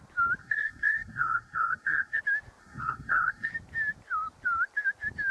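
A person whistling a quick run of about eighteen short notes, several swooping down and back up, at about three a second, mimicking a small songbird's call.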